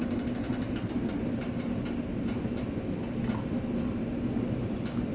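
Quick, irregular clicks and gritty scrapes of salt being worked in a glass jar of hot water, dense for the first two seconds and then scattered, over a steady low hum.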